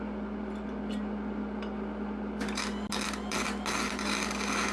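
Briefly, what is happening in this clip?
Wire-feed welder arc.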